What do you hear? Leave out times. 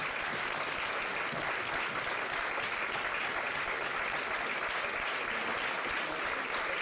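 Audience applauding.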